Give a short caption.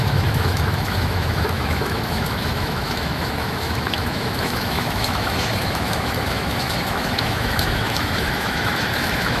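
Steady moderate rain falling, heard as an even hiss.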